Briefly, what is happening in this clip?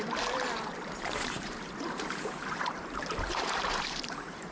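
River water sloshing and splashing close by.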